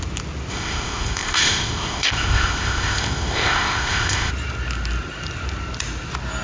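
Four sharp plastic clicks from lipstick tubes being handled and uncapped. The two clicks about one and a half seconds in are the loudest, over a faint low hum.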